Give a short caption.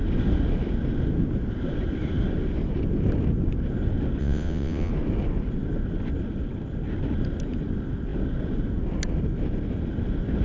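Airflow buffeting the microphone of a pole-mounted action camera on a tandem paraglider in flight: a steady, fairly loud low rumble with no breaks.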